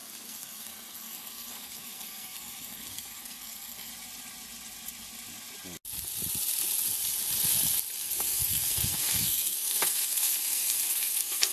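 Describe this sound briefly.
Meat sizzling on the grate of a portable Weber gas barbecue.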